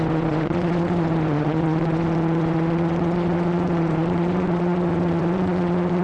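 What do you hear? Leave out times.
Walkera QR X350 Pro quadcopter's brushless motors and propellers humming steadily in flight, heard from its on-board camera, the pitch dipping briefly a few times as the throttle eases.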